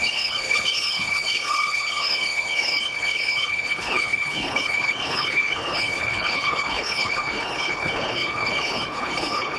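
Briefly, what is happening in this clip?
Empty autorack cars of a freight train rolling slowly past, the steel wheels squealing with a steady high pitch over the rumble and clicking of the trucks.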